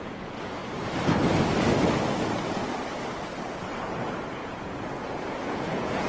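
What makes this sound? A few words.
ocean waves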